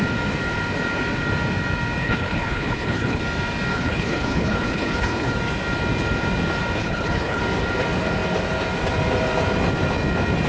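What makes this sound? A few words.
freight train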